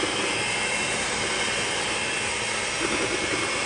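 Electric hand mixer running steadily with a thin high whine, its beaters working flour into a thick butter-and-sugar pound-cake batter in a stainless steel bowl.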